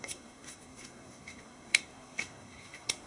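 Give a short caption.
Light, irregular clicks and taps of fingers handling the plastic fan end of a 1.5 kW CNC spindle, about a dozen.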